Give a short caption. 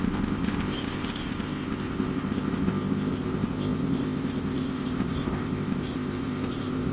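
Briggs & Stratton LO206 single-cylinder four-stroke kart engine running at racing speed, heard close up. Its pitch climbs and falls over and over.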